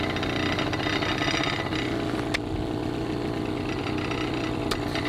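Miniature model steam engine running fast on steam from a small boiler: a steady, rapid, buzzing beat. Two sharp clicks sound, one about halfway through and one near the end.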